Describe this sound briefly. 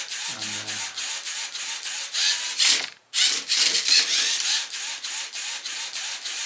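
LEGO Mindstorms NXT servo motors driving the Mindcuber robot's turntable, flipper arm and colour-sensor arm through plastic gears: a busy gear rattle and whir in bursts.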